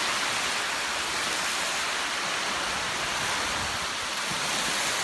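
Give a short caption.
Small waves washing onto a sandy beach.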